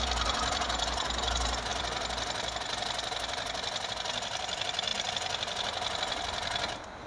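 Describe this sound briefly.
Butterfly sewing machine running at speed, stitching through thick fabric folded in several layers in a strength test.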